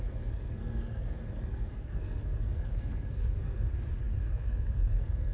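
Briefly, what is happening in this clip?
Road and engine noise heard inside a jumbo taxi, a passenger van, as it drives: a steady low rumble.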